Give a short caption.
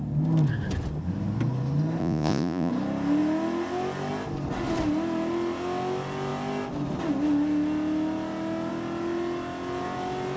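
A ute's engine, heard from inside the cab, idles steadily at the drag-strip start line.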